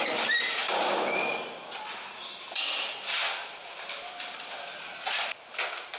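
A door being opened: a loud rush of handle and door noise with short squeaks in the first second and a half. Several more short knocks and scrapes follow.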